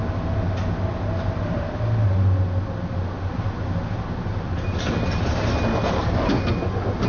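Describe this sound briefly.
Steady low hum of an electric train's equipment, heard inside the driver's cab.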